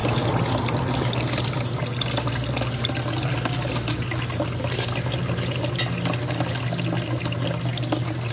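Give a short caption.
Tap water running in a steady stream and splashing into a drinking glass, with a steady low hum underneath.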